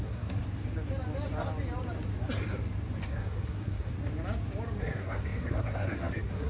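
Steady low rumble inside the coach of a moving Vande Bharat electric train, with indistinct passenger chatter throughout.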